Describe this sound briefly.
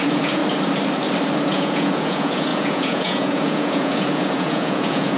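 Food frying in oil in a pan, a steady sizzle with frequent small crackles and pops, over a steady low hum.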